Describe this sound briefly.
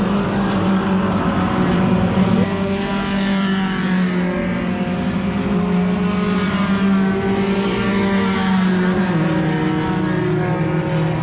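Race car engines running at high, steady revs.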